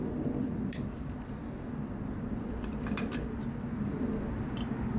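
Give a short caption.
Hands and a screwdriver working on a cable modem's circuit board and finned metal heatsink: a few sharp metallic clicks and clinks.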